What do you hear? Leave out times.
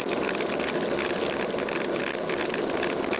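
Two-wheeler engine running steadily with wind rushing over the bike at road speed, recorded from a camera mounted on the bike. It is loud and even throughout, with no change in pace.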